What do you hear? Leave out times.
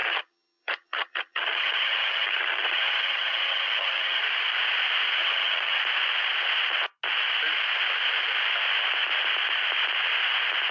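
PMR446 walkie-talkie receiving a weak, distant transmission.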